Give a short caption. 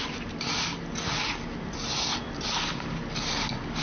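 A hand rubbing and squeezing a dry, crumbly mix of powdered beaten rice, jaggery and grated coconut in a steel bowl.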